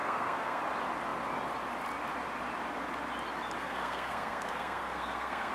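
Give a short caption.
Steady outdoor background hiss.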